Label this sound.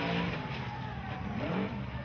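car engine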